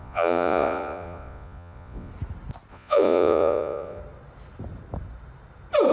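A man's forceful out-breaths, three sharp voiced huffs about three seconds apart, each fading over about a second: hard exhalations of effort, one on each explosive rep.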